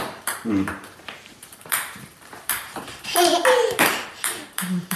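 Plastic ping pong balls bouncing on a hardwood floor: about ten sharp, irregularly spaced clicks, each with a short ring.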